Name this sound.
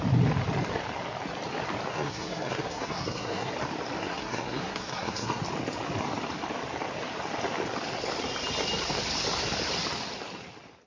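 rain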